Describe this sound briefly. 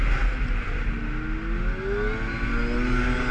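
Arctic Cat Crossfire 600 snowmobile's two-stroke twin engine running at a steady high speed, with a rush of wind and track noise.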